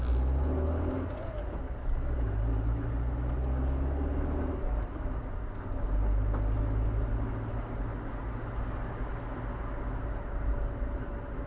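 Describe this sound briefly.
Rover 45's engine and tyre noise heard from inside the cabin while driving.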